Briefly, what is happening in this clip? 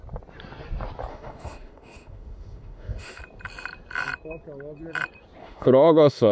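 A spinning reel being cranked, with light clicks and clinks from its handle and gears.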